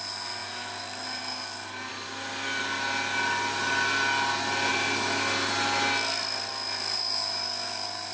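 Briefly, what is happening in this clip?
Wolf Precision Valve Refacer running, its grinding wheel recutting the 30-degree face of a spinning exhaust valve to remove a worn step.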